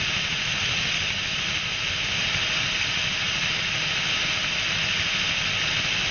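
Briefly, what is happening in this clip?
Helicopter in flight: steady, loud engine and rotor noise.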